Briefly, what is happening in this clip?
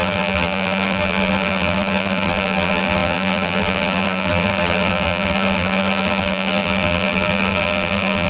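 Electric food processor switched on.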